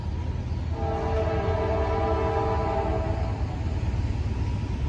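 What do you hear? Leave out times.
Approaching diesel freight train led by a CSX locomotive: a low engine rumble that builds as it nears.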